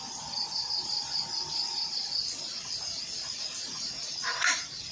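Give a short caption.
Insects trilling steadily in a fast, pulsing high buzz. Now and then sharp knocks and clacks sound out as green bamboo poles are cut and handled.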